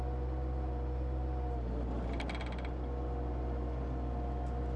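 Bobcat skid steer engine running hard with a steady whine from the hydraulics driving a converted bush hog mower. About one and a half seconds in, the pitch dips under load and a rattling clatter of brush being cut lasts about a second; a shorter clatter comes near the end.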